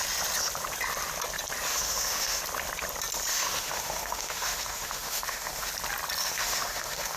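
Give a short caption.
Rohu fish curry gravy bubbling at a brisk boil in a pot over a clay stove.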